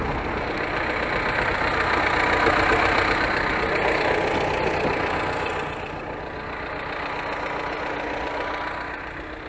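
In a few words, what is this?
tractor engine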